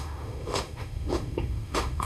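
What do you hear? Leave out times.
A man biting and chewing broccoli.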